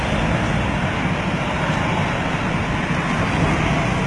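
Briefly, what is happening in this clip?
Steady road traffic noise.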